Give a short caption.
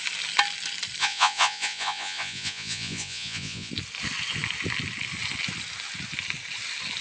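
Pieces of basa fish sizzling as they go into hot oil-and-sugar caramel in a clay pot.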